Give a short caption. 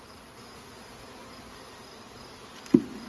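Honeybees humming steadily around an open hive.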